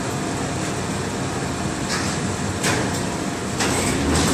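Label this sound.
industrial machinery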